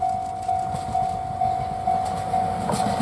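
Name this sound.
train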